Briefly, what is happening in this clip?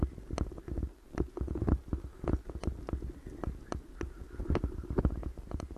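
Bicycle jolting over a rough, rutted dirt path.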